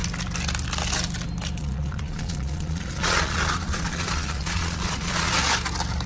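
Clear plastic bag crinkling and rustling as a coiled air hose extension is unwrapped from it, in several bursts with the loudest a little past the middle.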